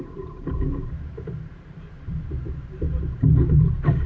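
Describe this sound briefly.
Water slapping and sloshing against the hull of a wooden Optimist sailing dinghy, with irregular knocks and thumps of the boat and its gear, picked up by a camera mounted on the hull.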